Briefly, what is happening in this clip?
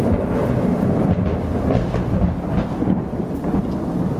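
Steady rain hissing.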